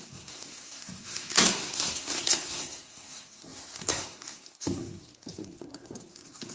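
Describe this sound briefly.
Metallic foil gift wrap being crinkled and pulled off a cardboard parcel by hand, an irregular crackling rustle with several sudden loud bursts.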